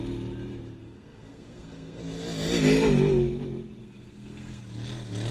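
Off-road desert race vehicles speeding past one after another, engines revving: one fading out at the start, the loudest passing about three seconds in, and another arriving near the end.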